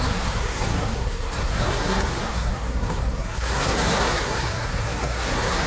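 Sea waves washing onto a beach, with wind rumbling on the microphone; a wave surges in a little past halfway through, its hiss swelling and then easing.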